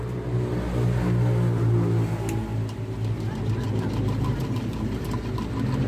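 A motor vehicle engine running steadily at low revs, growing a little louder between about a half and two seconds in.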